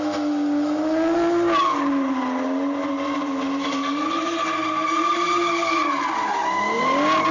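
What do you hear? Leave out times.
A car doing donuts.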